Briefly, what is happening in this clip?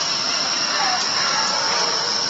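Insects droning in one steady high-pitched tone.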